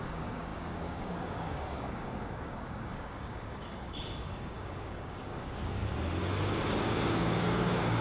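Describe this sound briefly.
City street traffic: a steady wash of road noise from cars.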